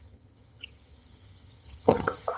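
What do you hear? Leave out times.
Cup jelly being sucked out of its small plastic cup, heard close up.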